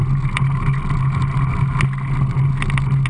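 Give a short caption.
Mountain bike rolling fast down a packed-dirt trail: a steady droning hum from the tyres on the ground.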